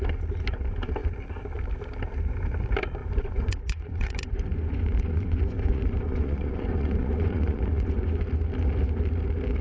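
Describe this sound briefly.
Wind rumbling steadily on the microphone of a camera carried on a single-speed cyclocross bike, with scattered sharp knocks and rattles as the bike goes over rough ground.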